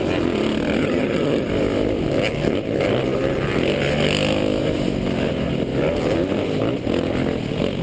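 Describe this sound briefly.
Motocross bike engine heard from on board, running hard under load, its pitch rising and falling over and over as the throttle opens and closes.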